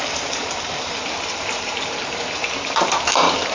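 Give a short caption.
Masala-coated chicken wings frying in hot oil: a steady sizzle and crackle of bubbling oil that eases slightly over time.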